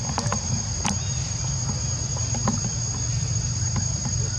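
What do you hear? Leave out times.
Steady high-pitched insect chorus trilling without a break, with a few light clicks and rustles scattered through it.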